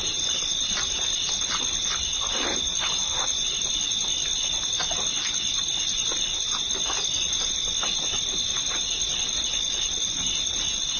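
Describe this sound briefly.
Steady, high-pitched chirring of crickets, unbroken throughout, with a few faint eating sounds of rice and fried silkworms being handled and chewed.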